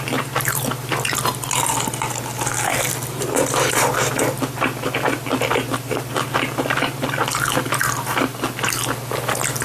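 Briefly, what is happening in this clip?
Close-miked eating of soy-garlic glazed fried chicken wings: crisp crunching bites and chewing, with many sharp crackles.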